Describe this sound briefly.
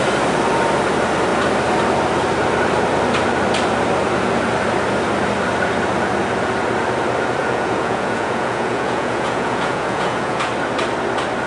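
Vietnam Railways D19E diesel-electric locomotive running at idle, a loud steady engine and cooling-fan noise that grows slowly fainter.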